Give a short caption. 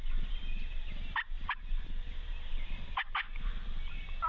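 Wild turkey toms gobbling from the roost.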